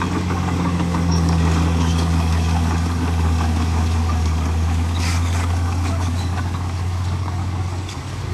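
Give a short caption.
Komatsu D51PX bulldozer's diesel engine running steadily under load, with a few sharp metallic clanks.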